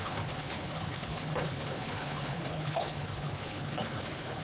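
Tapioca-starch-coated chicken pieces sizzling as they fry in hot lard in a pan, a steady hiss broken by a few sharp pops.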